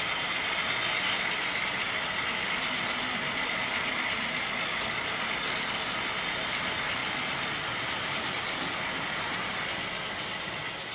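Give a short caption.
Model train of covered hopper cars rolling along the layout track.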